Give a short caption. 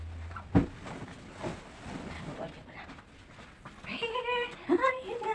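Bed-making and room sounds.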